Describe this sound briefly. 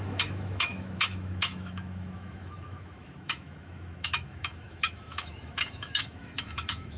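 Hammer striking a steel punch on a Komatsu 130 excavator track chain.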